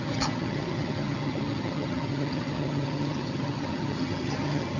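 A steady whooshing hum while a spatula stirs pasta in sauce in a metal pot, with one short sharp click about half a second in.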